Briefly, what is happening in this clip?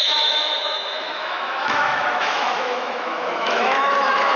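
A basketball being dribbled on a wooden gym floor during play in a large indoor hall, with players' voices calling out over it.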